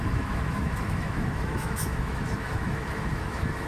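A boat's engine running with a steady low rumble and a faint even hum.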